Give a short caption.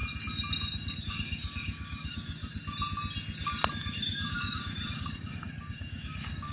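Goats browsing in undergrowth.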